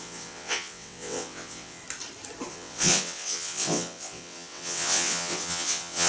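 Close-up eating sounds of two people biting and chewing burgers, with scattered small clicks and a sharper noise about two and a half seconds in. Near the end, a rustle of paper burger wrappers.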